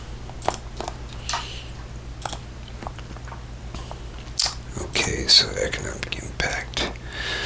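Small mouth and breath noises close to a desk microphone over a low steady electrical hum, with a single sharp click about four and a half seconds in, as of a computer mouse button.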